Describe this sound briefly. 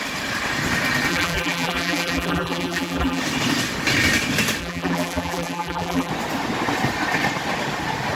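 Electric multiple unit (EMU) local train running at speed, heard from its open doorway. There is a steady rumble, with wheels clattering over the rail joints, and an express train runs alongside on the next track.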